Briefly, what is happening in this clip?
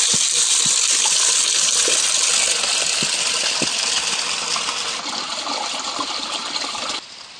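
Running water.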